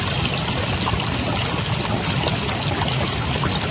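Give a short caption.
Flowing river water trickling steadily and evenly.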